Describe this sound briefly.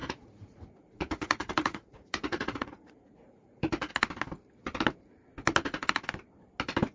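Carving chisel cutting into a teak panel under light, rapid mallet taps.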